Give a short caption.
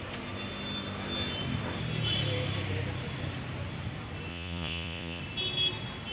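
Street traffic noise.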